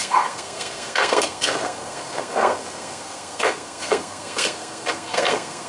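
A paper towel being handled, folded and crumpled: a string of short, irregular rustles and light taps, over a faint steady hiss.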